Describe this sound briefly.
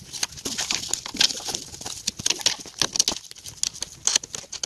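Small metal hardware clicking, rattling and scraping by hand: connector brackets and wing nuts being fitted to the metal frames of solar panels.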